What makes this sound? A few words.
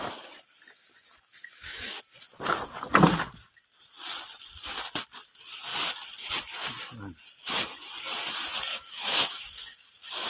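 plastic bag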